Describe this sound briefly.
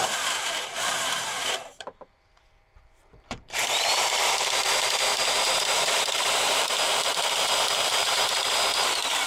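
Cordless drill driving the long mounting screws up into a rooftop RV air conditioner's bracket.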